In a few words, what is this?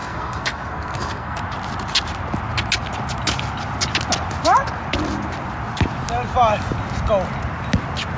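basketball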